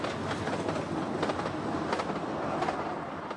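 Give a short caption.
Narrow-gauge steam locomotive 'Fox' approaching.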